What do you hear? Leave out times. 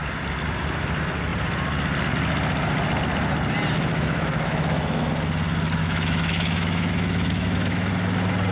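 Twin radial piston engines of a B-25 Mitchell bomber running with a deep, steady drone.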